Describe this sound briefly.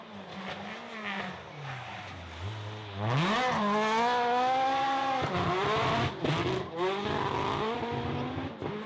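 A rally car's engine at full throttle as it passes close by, its note dropping as it goes away.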